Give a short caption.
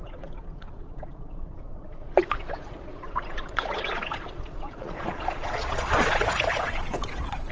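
Lake water splashing and lapping as a person wades in and swims.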